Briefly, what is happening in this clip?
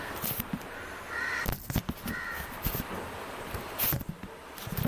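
Crows cawing several times in the background. Sharp knocks and rubbing come from hands kneading dough on a plate right by the microphone.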